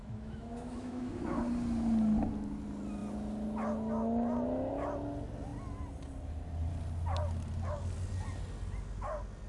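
Maserati GranTurismo MC Stradale's V8 running as the car drives past, its note swelling and then falling away. From about the middle onward a dog barks repeatedly in short single barks.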